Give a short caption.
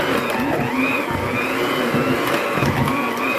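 Oster electric hand mixer running slowly, its beaters churning bananas, oil and flour in a stainless steel bowl. The motor's whine wavers as the load changes, and the beaters knock now and then against the bowl.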